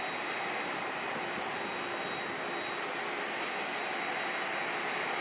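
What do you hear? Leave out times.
Jet airliner engines running: a steady loud noise with several high, steady whining tones.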